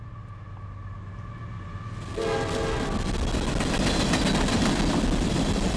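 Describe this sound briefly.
Freight train locomotive horn sounding a steady chord as the train approaches, growing louder.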